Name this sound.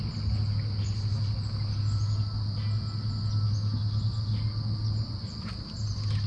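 insects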